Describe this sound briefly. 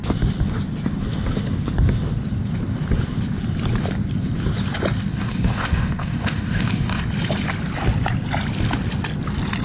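A low steady rumble with scattered light clicks and crunches.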